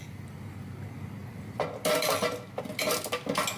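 A spoon scraping and clinking against a bowl as chopped vegetables are tipped into an air fryer basket. Light clicks at first, then a run of clattering from about one and a half seconds in.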